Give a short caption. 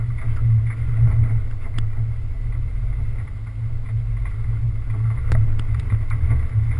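Low, uneven rumble of an off-road 4x4 driving slowly along a rough dirt track, picked up by a camera mounted on the hood, with occasional small clicks and knocks from the road and the body.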